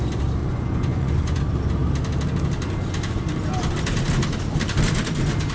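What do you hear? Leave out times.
Cabin noise of a 2004 Neoplan AN459 articulated transit bus.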